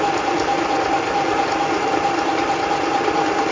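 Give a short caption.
Olizee mini portable electric sewing machine running steadily, its small motor and needle stitching through fabric.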